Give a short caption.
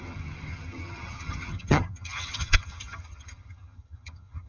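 Husqvarna TE610 single-cylinder four-stroke dirt bike going down in a crash: rushing wind and engine noise.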